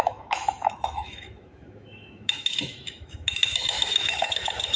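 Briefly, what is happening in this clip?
Metal spoon stirring in a glass mug, clinking rapidly against the glass with a bright ring, in two runs.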